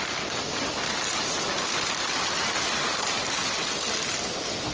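Clear plastic blister packaging crinkling and crackling in quick, irregular snaps as hands prise a model airliner out of its tray; the crackling thins out after about four seconds.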